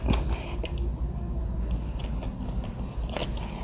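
Snap-off utility knife slitting the clear plastic wrap around a cardboard box: faint scratching with scattered small clicks, and a louder cluster of crackling clicks a little after three seconds in.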